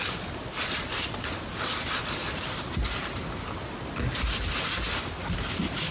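Paper towel wiping soaked konbu kelp sheets on a cutting board: faint rubbing and rustling, with a few light taps on the board, the clearest about three and four seconds in.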